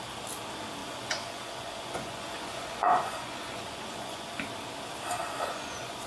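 A few light taps and clicks as hands work dough against a glass mixing bowl, with one louder knock about three seconds in that rings briefly.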